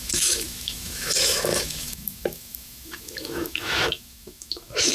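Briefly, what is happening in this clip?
Close-miked eating sounds.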